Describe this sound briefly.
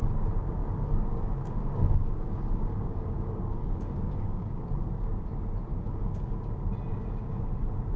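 Steady road noise inside a Tesla electric car's cabin at highway speed: a low rumble of tyres and wind, with no engine sound.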